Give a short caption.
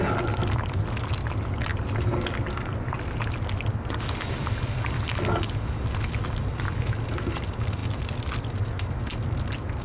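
Stew simmering in a cast-iron Dutch oven on a wood-burning stove, with scattered crackles and clicks from the fire and the ladle stirring, over a steady low hum.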